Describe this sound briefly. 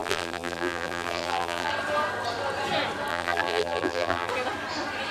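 Indistinct chatter of people talking.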